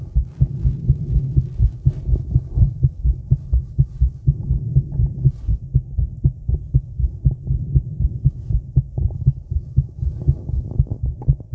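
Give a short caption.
A woman's heartbeat picked up by a microphone on her chest: a steady, regular run of low lub-dub thumps.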